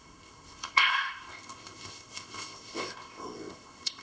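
A dog gives one sharp, high-pitched bark about a second in, followed by softer, lower dog vocal sounds near the end.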